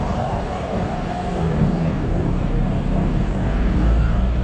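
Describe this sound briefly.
Hong Kong double-decker tram running along its street tracks, heard from on board: a loud, steady rumble and rattle of the car.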